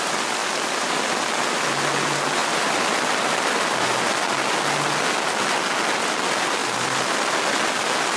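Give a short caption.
Water of a creek running steadily as it starts to flow down its formerly dry bed, an even rushing sound.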